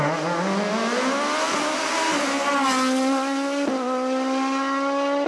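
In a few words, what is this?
race car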